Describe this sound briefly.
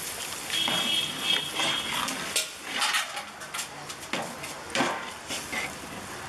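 A pot of mutton gravy cooking.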